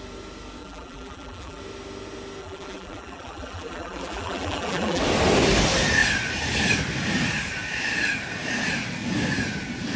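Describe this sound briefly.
Steady rain noise in the cab.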